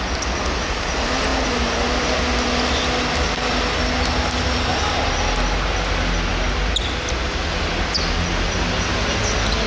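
Steady low rumble of road traffic with a faint, even engine hum running through it, and a few short sharp clicks in the second half.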